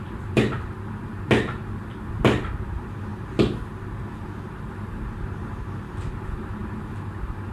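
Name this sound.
jump rope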